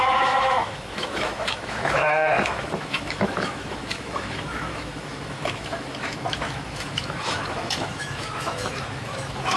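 A farm animal bleating, with a wavering call about two seconds in, among faint clicks.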